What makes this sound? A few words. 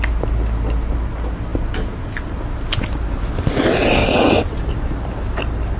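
noodle slurping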